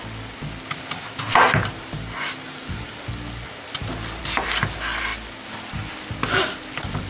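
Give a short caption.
A kitchen knife slicing through a raw sweet potato and striking down onto a wooden cutting board, one sharp knock for each slab.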